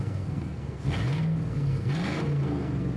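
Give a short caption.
1999 Chevy Silverado 1500 engine running with its muffler removed and the catalytic converters still in place, idling and revved up and back down in three bursts. The exhaust also has a leak at the manifold.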